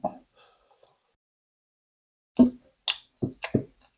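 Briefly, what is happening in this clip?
Eating sounds close to the microphone.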